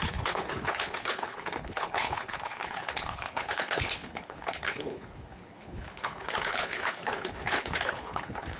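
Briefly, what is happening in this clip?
A clear plastic bag crinkling as it is handled and cut open with scissors. The sound is a run of sharp crackles and clicks that comes in several long loud stretches.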